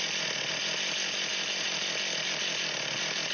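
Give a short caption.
Stihl 028 AV Wood Boss two-stroke chainsaw running loudly on the bench.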